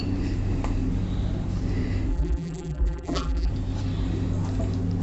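A few light clinks of a metal spoon against a stainless steel pan, the sharpest one near the end, over a faint steady low hum.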